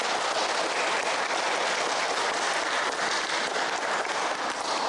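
Audience applause: many hands clapping together in a dense, steady patter.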